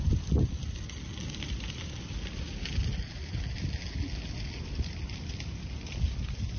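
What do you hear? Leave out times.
A large bonfire of pruned green branches burning, its flames rushing and crackling in uneven surges.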